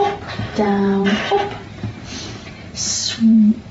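A woman's voice slowly sounding out letter sounds, with pauses between them: a drawn-out vowel about a second in, then a brief hiss and a short hummed sound near the end.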